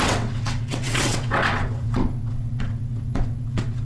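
Tarot cards being shuffled and handled: a loud swish right at the start, another about a second in, then a run of light flicks and clicks as cards are worked through, over a faint steady hum.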